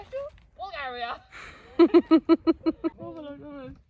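Women's voices talking, with a burst of quick, rhythmic laughter in the middle.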